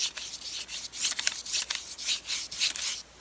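Paintbrush with a little water scrubbing back and forth across painted chipboard, a run of short hissy strokes about three a second, stopping shortly before the end. The brushing blends out the harsh stamped lines.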